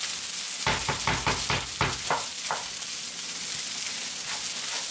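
Crumbled soyrizo sizzling in coconut oil in a nonstick frying pan, a steady hiss. About a second in, a wooden spoon stirs and scrapes it in a quick run of six or seven strokes that lasts under two seconds.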